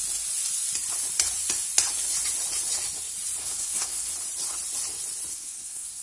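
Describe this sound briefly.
Ground pea paste sizzling in hot oil and butter in a metal kadhai while a spatula stirs and scrapes it, with scattered clicks of the spatula against the pan.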